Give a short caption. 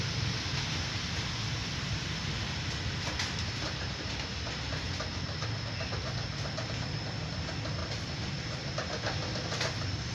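Steady background hiss and low rumble, with a few faint sharp clicks from a cat eating rice off a metal tray.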